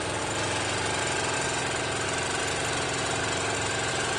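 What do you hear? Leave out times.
Engine on a squid-fishing boat running steadily at a constant pitch.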